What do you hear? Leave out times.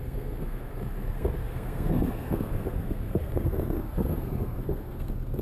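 Wind buffeting the microphone of a camera on a moving bicycle, heard as an uneven low rumble throughout.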